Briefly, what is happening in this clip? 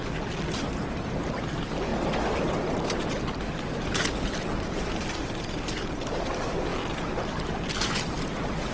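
Harbour ambience: a boat's engine running steadily under wind and splashing water, with occasional knocks.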